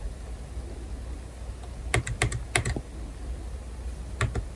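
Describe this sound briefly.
Hard stylus tip tapping on a tablet's glass screen while drawing: scattered light clicks.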